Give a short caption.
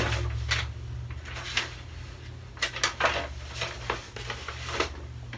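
Pages of a picture book being flipped and handled: a run of papery rustles and soft clicks, on and off for most of the stretch.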